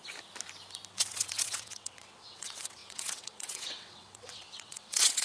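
Clear plastic packaging bag crinkling as it is handled, in short irregular crackles that grow louder and denser near the end.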